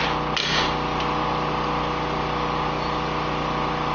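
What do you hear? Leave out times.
A steady hum made up of several tones, with a few sharp clicks and knocks from parts being handled on a snowmobile.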